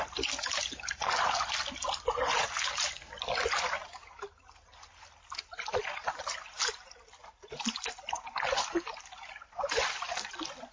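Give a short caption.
Canoe paddle strokes in lake water.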